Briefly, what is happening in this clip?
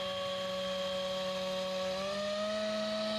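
Electric motor of a small RC boat whining steadily.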